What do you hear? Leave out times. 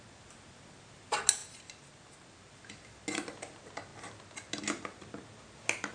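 Small sharp clicks and taps of a Leica M4-2 film camera being handled during film loading.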